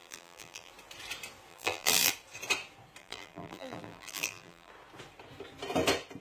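Dishes and cutlery knocking and clinking in a kitchen sink as they are washed by hand with a sponge, with many small clicks and two louder clatters, one about one and a half seconds in and one near the end.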